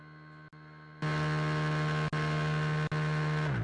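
Airship's onboard propeller motor whirring: it spins up, runs steadily at a loud, even pitch, then winds down with a falling pitch near the end.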